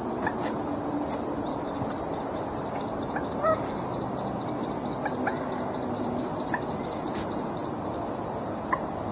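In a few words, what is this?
moorhen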